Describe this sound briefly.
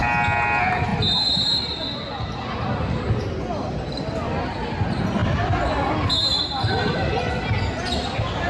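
Indoor basketball game sounds: a basketball dribbling on a hardwood court, sneakers squeaking in a few short high chirps, and indistinct calls from players and spectators in a large gym.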